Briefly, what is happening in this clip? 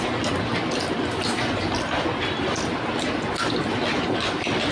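Bare fingers squeezing and mixing rice with a moist side dish on a plate, making small wet squelching and sticky sounds, along with chewing. A few sharper clicks stand out.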